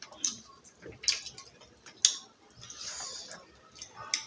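Close-up eating sounds of people eating rice and fish curry with their fingers: wet chewing and lip smacks in irregular short clicks, the sharpest about two seconds in, with fingers mixing rice on the plates.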